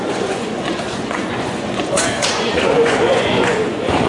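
Background voices of people talking in a large hall, with two sharp knocks about two seconds in, a quarter of a second apart.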